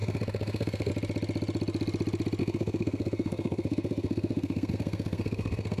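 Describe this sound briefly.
The 1986 Yamaha Badger 80cc ATV's single-cylinder four-stroke engine runs at a steady speed with an even, rapid pulse.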